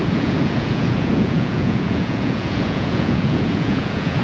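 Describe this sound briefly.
Strong wind buffeting the microphone over the wash of small waves on a sandy shore.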